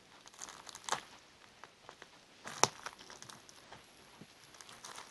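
Crinkling and crackling of clear plastic as tweezers and fingertips pick at and squeeze green tufts in a mock acne-extraction prop, with a few sharp clicks, the loudest about two and a half seconds in.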